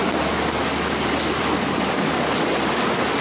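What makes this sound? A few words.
water splashing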